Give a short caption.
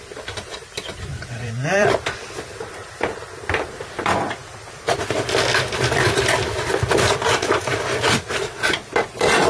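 Hands handling a soldering station's plastic case, its iron lead and plug, and a cardboard box: scattered clicks, knocks and rustles.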